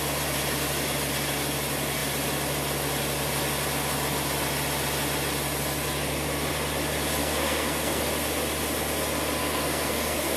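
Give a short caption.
Large band sawmill running steadily with a constant low drive hum while a heavy timber beam is fed through its blade.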